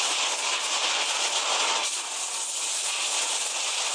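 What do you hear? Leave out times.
RUBBMACH hydraulic press cycling: a loud, steady hissing and crackling machine noise with no clear tone.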